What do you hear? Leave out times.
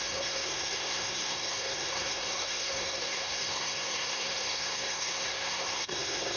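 Horizontal band sawmill running, its electric drive and band blade making a steady whine and hiss while sawing a log into planks.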